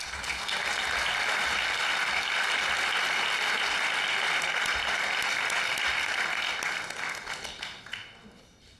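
A room full of people applauding, many individual claps blending into a dense clatter that swells quickly, holds steady, and dies away about seven and a half seconds in.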